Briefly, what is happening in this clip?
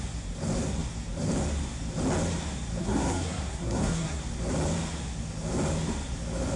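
1965 Alfa Romeo Giulia Sprint GT's twin-cam four-cylinder engine running at a fast idle of about 1,800 rpm while it warms up, heard from inside the cabin.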